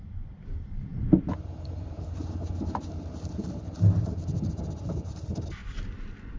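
A cloth rag rubbing and wiping a steel bicycle pedal spindle: a rustling scrub of a few seconds, broken by a few small clicks and knocks as the metal parts are handled.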